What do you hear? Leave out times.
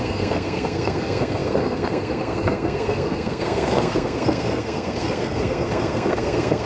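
A vehicle on the move.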